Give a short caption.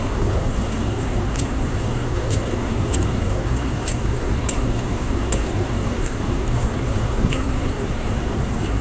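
Close-up eating sounds: a person chewing fried tilapia and rice, wet and squishy.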